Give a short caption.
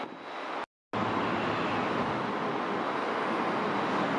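Steady road-traffic noise with no distinct events.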